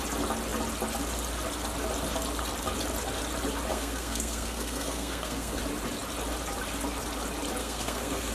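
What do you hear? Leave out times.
Steady rushing noise like trickling water.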